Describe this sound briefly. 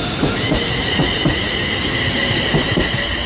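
ScotRail electric multiple-unit train running past, its electric traction whine slowly rising in pitch as it gathers speed.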